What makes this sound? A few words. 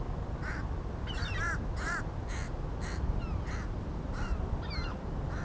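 gull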